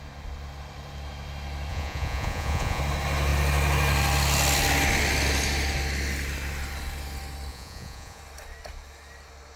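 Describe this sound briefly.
Tsugaru Railway Tsugaru 21 diesel railcar passing close by.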